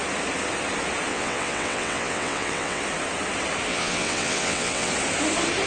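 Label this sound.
noise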